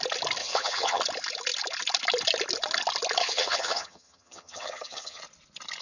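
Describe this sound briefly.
Thin stream of spring water running from a fountain spout and splashing into a stone trough.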